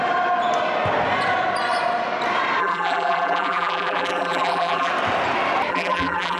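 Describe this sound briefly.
Basketball dribbled and bouncing on a hardwood gym floor during live play, amid overlapping shouts from players, coaches and spectators echoing in the gym.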